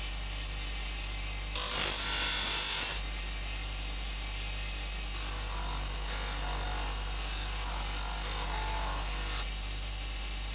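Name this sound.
bench grinder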